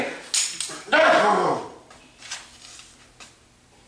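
A person's loud, wordless shout, falling in pitch, lasting under a second, with a brief sharp noise just before it. After the shout only a few faint knocks are heard.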